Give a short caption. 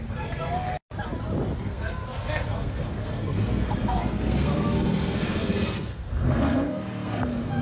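Pickup truck engine revving up and down several times while towing a car stuck in beach sand.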